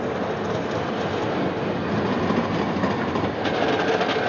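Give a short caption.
Tatra trams running over street track, their steel wheels clattering across rail joints and points.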